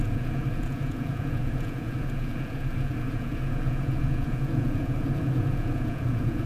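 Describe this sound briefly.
Steady road and engine rumble heard inside a car cabin at motorway speed.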